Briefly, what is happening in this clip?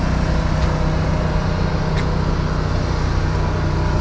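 Steady low hum of an idling engine, even and unchanging throughout.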